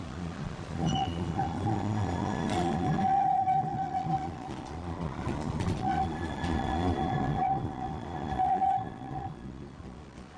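A Siemens Avenio tram passing close by, its running gear rumbling on the rails, with a steady high-pitched wheel squeal that breaks off and comes back several times for most of the pass. There are a couple of sharp clacks from the track. The sound fades as the tram goes by near the end.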